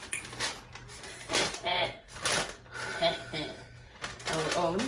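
Sheets of paper being handled and rustling, in a run of short crackles, the loudest about one and two seconds in.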